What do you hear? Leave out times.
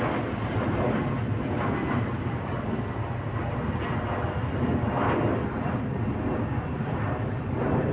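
Jet airliner climbing out overhead after takeoff: a steady, broad rumble of engine noise that holds at a fairly even level.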